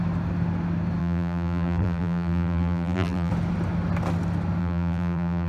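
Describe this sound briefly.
High-reach demolition excavator's diesel engine running steadily with a constant low hum, as its hydraulic shear works at a brick wall. Scattered sharp knocks and cracks of breaking masonry and falling debris sound over it.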